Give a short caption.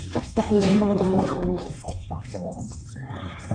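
Light Brahma chickens clucking.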